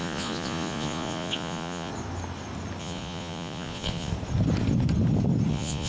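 Handling sounds of backlashed fishing line being pulled off a baitcasting reel by hand: a single sharp click about four seconds in, then low rustling and thumping in two bouts.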